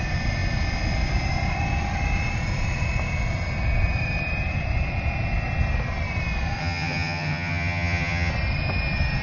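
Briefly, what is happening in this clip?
Radio-controlled coaxial helicopter running, its motors and rotors giving a high whine that wavers up and down in pitch with the throttle.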